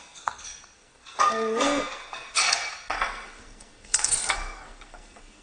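Spoon and cutlery clinking and scraping against a ceramic bowl and plate during a meal, with a few sharp clicks. A brief wordless voice sound, rising and falling in pitch, comes about one and a half seconds in.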